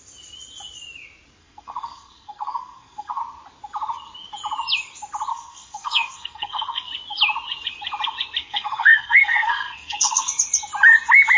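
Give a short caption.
White-rumped shamas calling.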